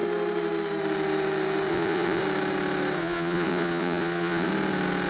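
Mini FPV quadcopter's 3100 kV brushless motors and 5x3 propellers buzzing steadily, picked up by the onboard keychain camera's microphone. The sound starts suddenly, and its pitch wavers about halfway through as the throttle changes.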